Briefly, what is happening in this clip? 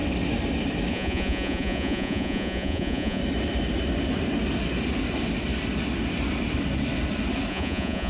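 Trenitalia Rock double-deck electric multiple unit passing along the station track.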